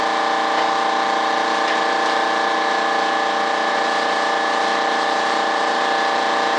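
Electric drill spinning a cone-shaped buffing wheel, running free off the work at a steady speed with an even, unchanging whine.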